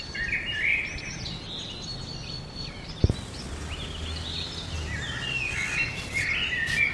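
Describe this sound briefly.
Small birds chirping and calling in repeated short bursts, over a steady outdoor background hiss.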